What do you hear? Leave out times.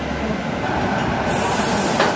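A few light clicks of metal tongs against a metal baking sheet as rolls are lifted off, over a steady kitchen rumble.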